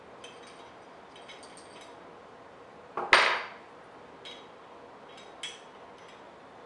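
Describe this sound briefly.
Dab taken on a glass bong with a ceramic nail: a metal dab tool clinks lightly against the nail and glass several times.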